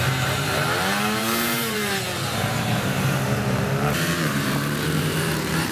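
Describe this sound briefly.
Several small four-stroke pit bikes revving and racing past, their engine pitch rising and falling with each pass.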